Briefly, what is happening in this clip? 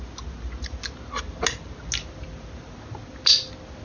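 Scattered light clicks and taps of fingertips and nails scraping the last salad bits around a clear bowl.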